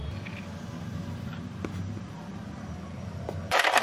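A low steady hum with a few faint ticks, then near the end ice cubes start clattering and clinking as they drop into a mixer jar onto papaya pieces.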